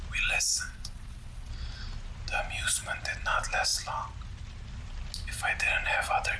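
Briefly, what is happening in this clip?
Whispered speech: a narrator reading a story aloud in a whisper, in several phrases with short pauses between, over a steady low background hum.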